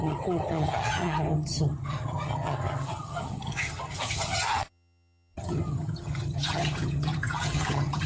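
Fish steaks being rinsed by hand in a pot of water in a stainless steel sink: irregular sloshing and splashing in the second half, after a brief cut to silence. Before the cut, short pitched calls sound over a steady low hum.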